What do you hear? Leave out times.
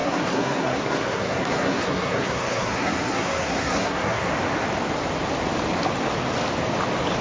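Muddy floodwater from a flash flood rushing down a desert wash, a steady, turbulent rush of water.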